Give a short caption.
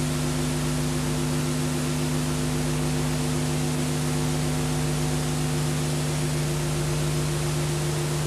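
Steady electrical mains hum with several steady overtones over an even hiss, the background noise of a blank stretch of an old analogue video transfer.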